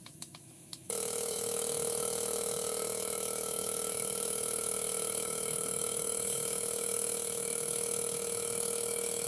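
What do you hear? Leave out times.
Fuel injector from a Nissan MR18 engine being driven by a bench injector tester: a few sharp clicks.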